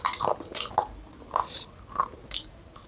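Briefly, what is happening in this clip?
Close-miked crunching and chewing of brittle clay pieces.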